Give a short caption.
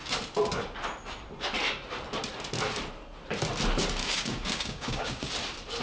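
Excited dog running about on a bare concrete floor: a string of short, irregular scuffs and pants, with a brief whimper now and then.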